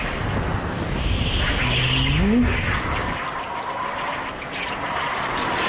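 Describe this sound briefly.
Go-kart running on the track.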